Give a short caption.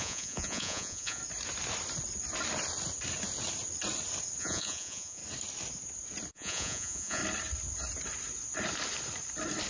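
Metal garden rake scraping through dry, cloddy soil in repeated irregular strokes, over a steady high insect drone.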